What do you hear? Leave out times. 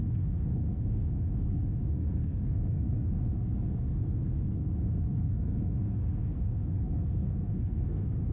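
Inside the cabin of a Boeing 787-9 on its takeoff roll: a loud, steady low rumble of the jet engines and the wheels running down the runway.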